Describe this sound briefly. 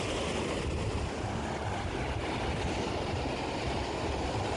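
Small waves breaking and washing up a sandy beach.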